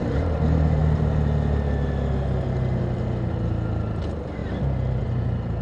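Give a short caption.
Honda Monkey's small single-cylinder four-stroke engine pulling away and accelerating up through the gears, its pitch rising in several steps with short breaks at each shift.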